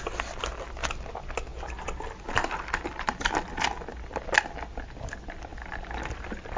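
Close-miked chewing with irregular wet mouth clicks, then sipping a drink through a straw, with small wet slurping sounds about halfway through.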